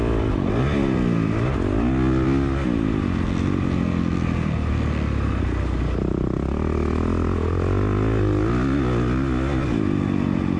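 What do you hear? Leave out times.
Honda CRF450R's single-cylinder four-stroke engine heard from on board, revving up and falling back again and again as it is ridden hard around a motocross track.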